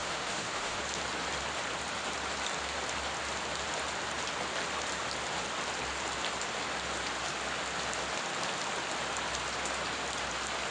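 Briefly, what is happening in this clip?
Steady rain falling on bare earth and gravel, a dense even patter of drops.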